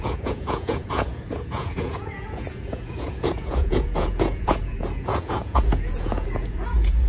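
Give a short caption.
A 100/180-grit nail file rubbed over natural fingernails in short, quick strokes, buffing off the shine.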